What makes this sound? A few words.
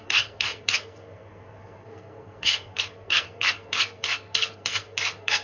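file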